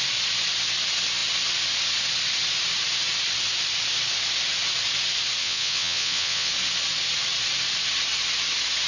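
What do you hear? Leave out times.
Pressure-washer lance spraying foam and water onto a truck cab.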